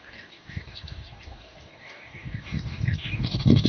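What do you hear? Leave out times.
Small birds chirping and twittering throughout, with wind gusting on the microphone.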